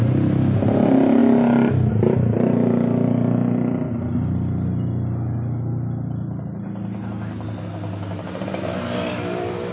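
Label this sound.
motorcycle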